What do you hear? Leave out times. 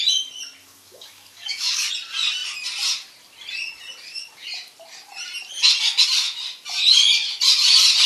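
Rainbow lorikeets screeching in irregular bursts of shrill chatter.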